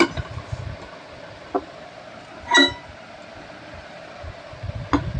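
Hard knocks and clinks from vacuum cleaner motors being handled: a double knock just after the start, a light tap about one and a half seconds in, and a loud ringing clink about two and a half seconds in. Another knock with some low rubbing comes near the end.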